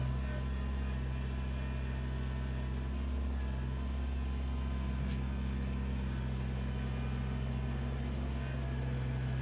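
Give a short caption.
Kubota BX23S compact tractor's three-cylinder diesel engine running steadily while the tractor works dirt with its front loader.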